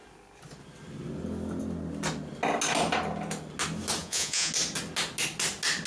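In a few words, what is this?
hand slaps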